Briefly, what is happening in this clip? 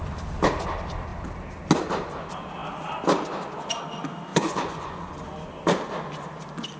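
Tennis ball struck back and forth in a rally on an indoor court.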